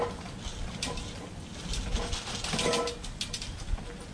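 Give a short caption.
Rollator walker rattling and clicking as it is pushed over leaf litter and dirt.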